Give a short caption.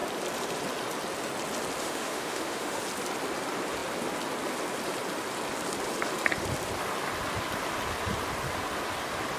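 A river rushing over rocks, a steady hiss of flowing water.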